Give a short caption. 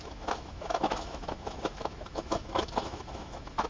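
Foam packing wrap crackling and rustling as it is handled and its tape cut and pulled open, in a run of irregular sharp crackles.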